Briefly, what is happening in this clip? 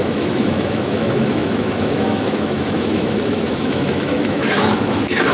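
Grated carrot halwa sizzling and bubbling in a kadhai, a steady frying hiss.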